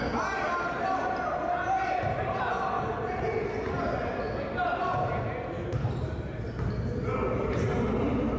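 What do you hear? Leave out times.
Live game sound of a basketball being dribbled on a hardwood gym floor, the bounces echoing in a large hall, over indistinct voices of players and onlookers.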